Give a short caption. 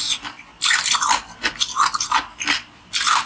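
Biting into and chewing a block of blue-coloured frozen ice held close to the mouth: dense, irregular crunching and crackling throughout.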